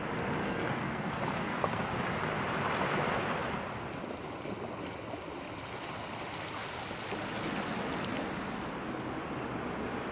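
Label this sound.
river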